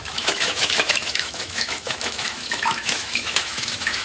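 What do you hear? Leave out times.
Bath water sloshing and splashing as a person moves in a filled bathtub.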